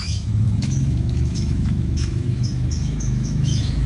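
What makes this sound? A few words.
bird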